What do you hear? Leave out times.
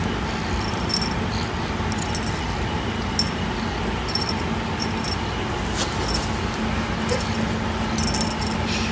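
Kitten purring softly while kneading a chunky knit blanket, with scattered faint clicks and scratches of her claws catching in the yarn.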